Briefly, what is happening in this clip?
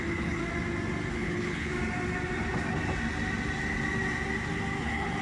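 Interior of a Class 317 electric multiple unit on the move: the traction motor whine climbs steadily in pitch as the train gathers speed, over the constant rumble of wheels on rail.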